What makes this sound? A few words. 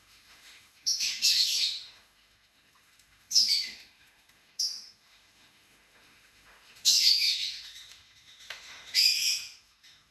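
bird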